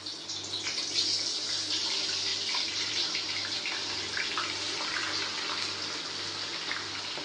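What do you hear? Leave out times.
Boiled jackfruit pieces deep-frying in hot oil in a kadhai.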